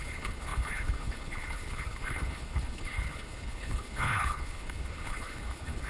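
Bicycle rolling over a rough stony gravel track: tyres on loose stones and the bike rattling over the bumps, with a steady low rumble and one louder burst about two-thirds of the way through.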